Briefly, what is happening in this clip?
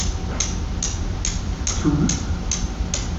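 Newton's cradle swinging with two balls lifted at one end.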